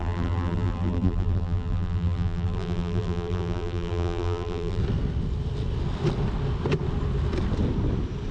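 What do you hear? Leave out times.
Road traffic heard while riding a bicycle: cars and other motor vehicles going by, with wind rumbling on the microphone.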